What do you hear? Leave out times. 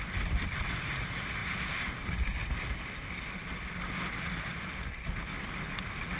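Wind rumbling on the microphone over the splash and wash of choppy sea water around a sea kayak as it is paddled.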